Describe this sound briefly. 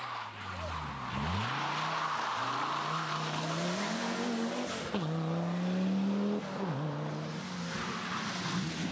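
Audi quattro rally cars' turbocharged five-cylinder engines revving hard, the pitch climbing and dropping sharply again and again through gear changes, with tyre and gravel noise under them.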